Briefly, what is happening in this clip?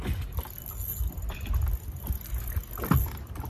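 Water lapping against the hull of a small fishing boat, with a low, uneven rumble of wind on the microphone and scattered faint ticks.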